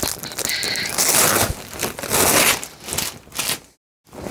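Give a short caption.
Protective fabric wrap rustling and crinkling as it is pulled off a portable vocal booth by hand.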